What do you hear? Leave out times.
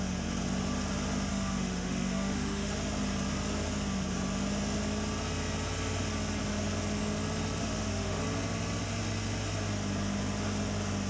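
Snowmobile engine running at a steady speed.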